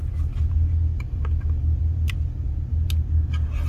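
Several light, sharp clicks and ticks, scattered irregularly, as metal tweezers and the plastic frame and circuit board of a smart clock are handled. A steady low hum runs underneath.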